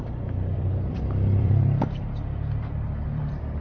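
A few sharp pops of tennis balls being struck by rackets and bouncing on a hard court, over a low rumble that swells and fades around the middle.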